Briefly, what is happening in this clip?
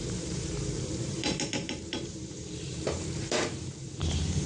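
Moong and urad dal fritters sizzling steadily as they fry in hot oil in a pan. A fork knocks against them and the pan a few times as they are turned.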